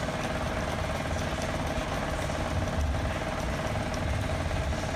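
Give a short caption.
Steady mechanical hum with a low rumble, with a few faint clicks as a hand screwdriver drives screws into the plastic solenoid valve bracket.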